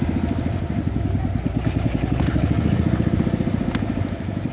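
A small engine running steadily with a fast, even putter, with a few light clicks over it.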